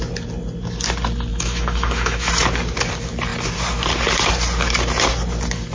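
Paper dollar bills rustling and snapping faintly as they are counted by hand, an irregular run of crisp little flicks with a few sharper ones about four and a half seconds in.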